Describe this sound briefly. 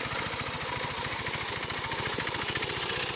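Two-wheel hand tractor's small single-cylinder engine running steadily under load as it drags a harrow through the paddy mud.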